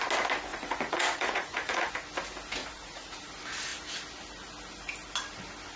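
Wide flat watercolour brush scrubbing and tapping in quick succession for about two seconds as it is loaded with paint, then a faint soft swish of the brush across the paper.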